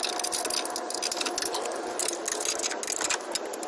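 Socket ratchet or click-type torque wrench clicking in quick, irregular runs as bolts on the steel bumper's winch plate are turned.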